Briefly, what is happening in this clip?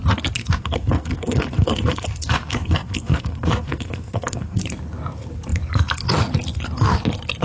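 Close-miked chewing of raw mullet gizzard dressed in sesame oil.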